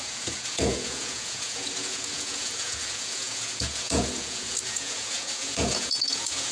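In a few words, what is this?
knife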